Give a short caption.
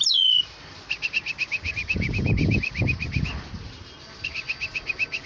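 Goldfinch × canary hybrid (bandouk) singing.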